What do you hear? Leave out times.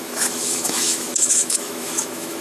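Light handling noise: faint rustling and a few sharp little clicks of wires and plastic connectors being moved about.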